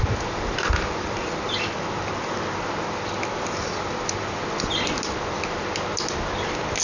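Small clicks and taps of a smartphone's SIM tray being ejected and handled, with a couple of low bumps about half a second in, over a steady background hum.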